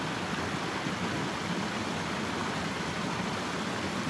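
Small waterfall cascading over rocks into a shallow stream: a steady rush of running water.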